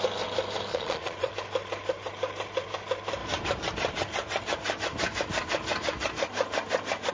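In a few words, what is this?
chaff cutter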